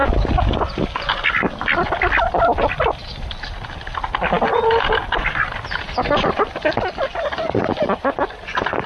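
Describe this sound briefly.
Mixed flock of buff Orpington hens and ducks feeding at a grain feeder: many quick pecking clicks, with clucking and quacking in several short bouts.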